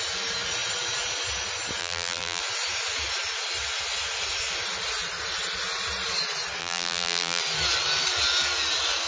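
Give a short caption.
Handheld electric angle grinder grinding the edges of steel cleaver blades to sharpen them: a continuous harsh rasp over the motor's whine, which drops in pitch as the disc is pressed into the steel.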